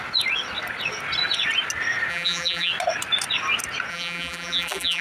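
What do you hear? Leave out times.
Small birds chirping: a running series of short, high, falling chirps. A few sharp clicks stand out over them.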